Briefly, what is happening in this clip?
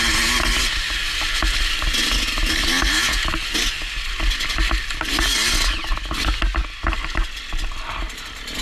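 Enduro dirt bike engine running and revving as it is ridden over a muddy, rutted trail, with constant clattering and knocks from the bumps and wind rumble on the microphone.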